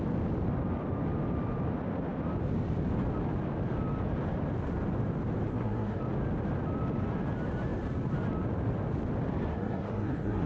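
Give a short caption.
Steady rush of airflow buffeting the microphone of a paraglider in flight, with faint short beeps from the flight variometer coming and going, their pitch shifting slightly.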